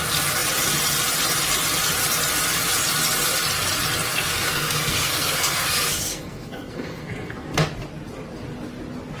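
Kitchen tap running into a stainless steel sink, the water splashing over leeks as they are rubbed clean of sand under the stream. The water is shut off about six seconds in, and a single knock follows near the end.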